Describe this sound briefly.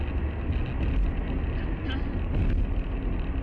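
A car's steady road and engine rumble heard from inside the cabin while it drives at highway speed. There are scattered short clicks and knocks.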